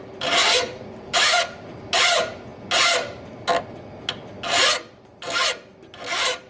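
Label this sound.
file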